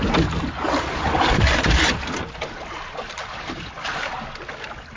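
Knocks and rustling from handling a handline and its spool in a small boat, with the loudest knock a little under two seconds in; after that only a quieter, steady background.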